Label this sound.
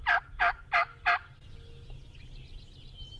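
turkey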